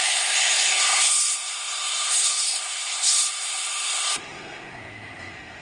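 Table saw ripping plywood boards: a loud, hissing cut with a steady whine, with no low end, that starts abruptly and cuts off suddenly a little past four seconds in.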